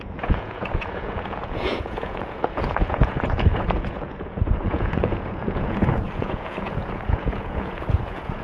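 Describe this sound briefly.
Specialized Stumpjumper mountain bike ridden over a rough dirt trail: a steady rush of tyre noise with many irregular knocks and clatters as it rolls over roots and rocks.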